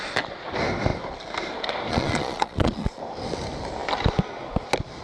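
Ice skates scraping and carving on rink ice, heard from inside a goalie's mask, with several sharp knocks of hockey gear during warm-up shots.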